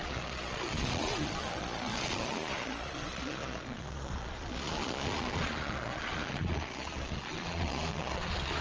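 Small sea waves washing onto a pebble beach, swelling and easing every couple of seconds, with wind buffeting the microphone.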